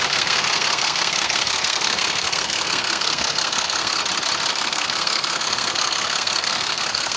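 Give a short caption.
International DT466 inline-six diesel engine idling steadily.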